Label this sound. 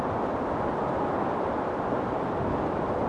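wind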